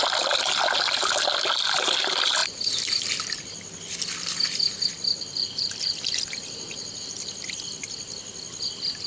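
Water from a tap pouring and splashing into a clay pot, cutting off sharply about two and a half seconds in. After that, faint swishing and sloshing as hands wash rice in the water in the pot.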